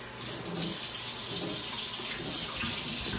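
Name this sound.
water tap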